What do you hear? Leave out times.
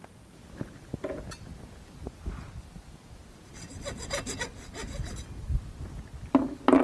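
Hacksaw cutting through a thin plastic mechanical-pencil tube clamped in a bench vise.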